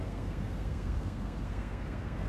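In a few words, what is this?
ocean surf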